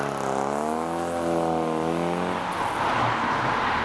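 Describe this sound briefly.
Car engine revving as the car pulls away, its note rising and falling.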